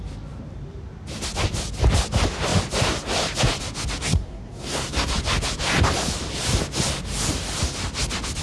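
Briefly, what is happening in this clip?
Fingers rubbing and scratching through hair on the scalp during a head massage.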